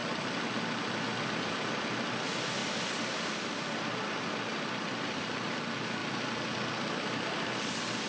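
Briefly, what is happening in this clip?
2006 Nissan Altima's four-cylinder engine idling steadily, now firing on all four cylinders after the ignition coils were replaced.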